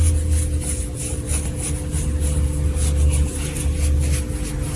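Fingers scratching a small dog's curly fur, a soft repeated rubbing, over a low rumble that comes and goes and a steady hum.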